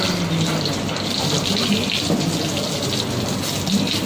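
Water from a garden hose spraying steadily onto a wet dog's coat and splashing onto the concrete floor.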